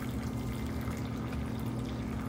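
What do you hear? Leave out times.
Hot water poured from a stainless steel kettle into a plastic tub of crushed lily petals, a steady pouring trickle over a constant low hum.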